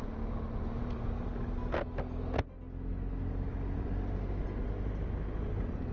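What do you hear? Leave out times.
Wind rush on a helmet-mounted microphone over the steady running of a BMW R1200GS flat-twin engine at road speed.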